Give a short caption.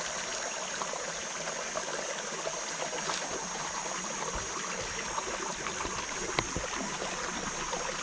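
Forest stream trickling and flowing steadily, under a constant high-pitched buzz.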